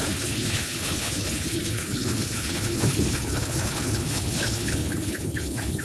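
A steady stream of water from a pipe pouring and splashing into an aluminium pot of mushrooms, filling it.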